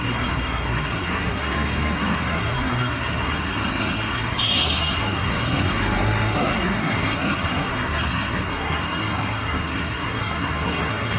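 2008 Cat P3000 forklift's propane-fuelled engine running steadily as the truck is driven, reversed and turned. A brief high-pitched squeal comes about four seconds in.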